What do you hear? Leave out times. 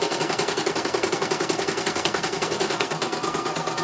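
CNY E900 computerized embroidery machine stitching a design at speed: the needle makes a fast, steady rattle of strokes.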